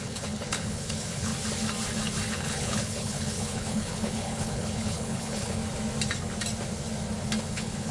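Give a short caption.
Shrimp and vegetables sizzling in a sauté pan over a gas burner, with metal tongs clicking against the pan as the food is tossed, over a steady low hum.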